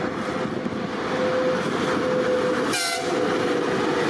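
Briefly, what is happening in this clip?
Train passing close by.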